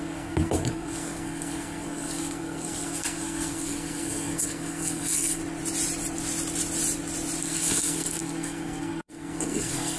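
A metal engine piston handled and wiped with a paper towel: a few sharp knocks about half a second in, then soft paper rustling, over a steady low electrical hum.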